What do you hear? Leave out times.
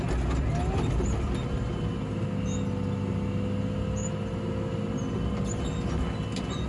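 Komatsu WA100 wheel loader's 4.9-litre diesel engine working under load as the front snow blade pushes heavy snow, heard from the cab. The engine pitch rises early on.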